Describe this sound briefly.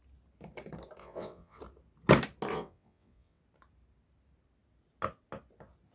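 Wooden and plastic toy-kitchen pieces knocking and clattering as they are handled and set down.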